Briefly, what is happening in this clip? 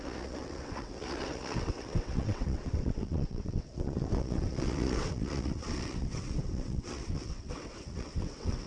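Wind buffeting the microphone of a rider-worn camera on a downhill ski run, mixed with the hiss and scrape of edges sliding over packed snow.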